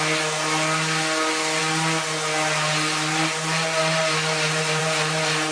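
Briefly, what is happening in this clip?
Ryobi corded belt sander running steadily with a high whine as it sands the weathered edge of a wood shutter.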